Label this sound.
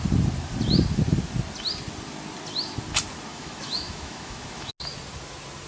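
footsteps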